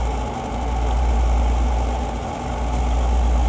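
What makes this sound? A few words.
machine hum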